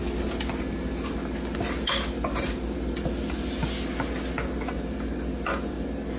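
Onions frying in oil in a cooking pot: faint, scattered crackles and ticks, with a couple of sharper clicks about one and a half seconds in and near the end, over a low steady hum.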